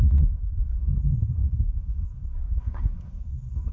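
Low, uneven rumble of wind buffeting the microphone, with a few faint clicks.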